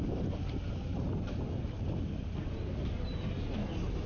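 Wind buffeting the microphone outdoors: a steady low rumble.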